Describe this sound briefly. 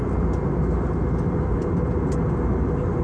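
Airbus A321neo cabin noise, loud and steady, from CFM LEAP-1A turbofans and the airflow past the fuselage: a deep rumble under a rushing hiss.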